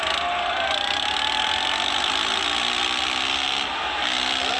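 Diesel tractor engines of a Swaraj 855 FE and a John Deere running flat out under heavy load in a tug-of-war pull, a harsh rasping noise. An engine pitch edges upward in the second half.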